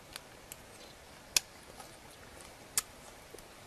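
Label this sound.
chewing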